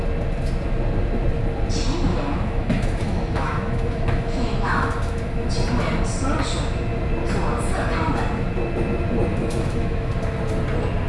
Tamsui-Xinyi Line, Taipei City - In the subway